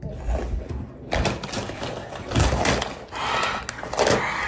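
Crunchy Takis rolled tortilla chips being eaten and their foil bag handled: an irregular run of quick crackling clicks.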